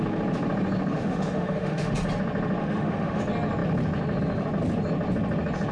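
Cabin noise inside a ZiU-682G trolleybus on the move: a steady running noise from the road and the drive, with scattered light clicks and rattles from the body.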